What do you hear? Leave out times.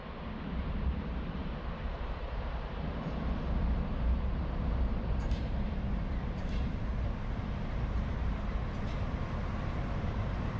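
Class 47 diesel locomotive running under its Sulzer twelve-cylinder engine as it approaches and passes, drawing a train of Pullman coaches.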